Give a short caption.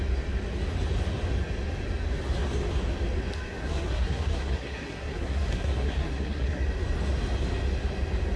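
Freight cars of a loaded coal train rolling past: a loud, steady rumble of steel wheels on the rails with clickety-clack over the rail joints and a faint high-pitched ringing over it.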